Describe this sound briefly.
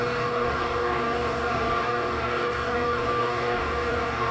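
Hardinge HLV-H toolroom lathe running under power at a steady spindle speed: a constant mechanical whine of several pitches from its motor and headstock drive, with a few faint ticks.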